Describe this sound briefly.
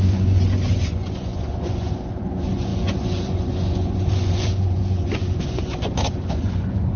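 A vehicle engine idling with a steady low hum, heard from inside the cab. Plastic bag crinkling and a few sharp clicks come over it.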